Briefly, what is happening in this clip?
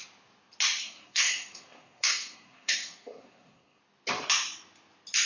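Hands clapping together in a hand-clapping game.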